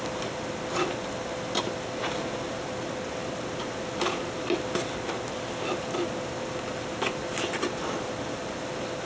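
Small scissors snipping at the taped seam of a cardboard box, a handful of light clicks and taps scattered through, the sharpest a little before halfway. A faint steady hum runs underneath.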